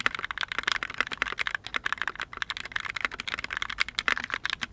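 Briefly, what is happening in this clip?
Continuous typing on a Tastierarossa 60% mechanical keyboard with GMK keycaps, top-mounted with an aluminium plate and no foam.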